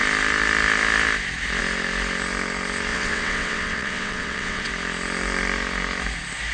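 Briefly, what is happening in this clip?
Single-cylinder four-stroke engine of a 2016 Yamaha YZ450F dirt bike running under way at a steady speed.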